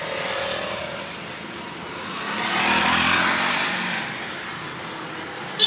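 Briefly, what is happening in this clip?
Slow street traffic of cars and motorcycles passing.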